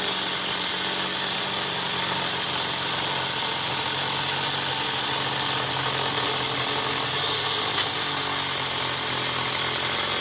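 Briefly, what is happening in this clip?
Corded angle grinder with a cutting disc slicing along the core of a car radiator, a steady motor whine under a continuous grinding hiss.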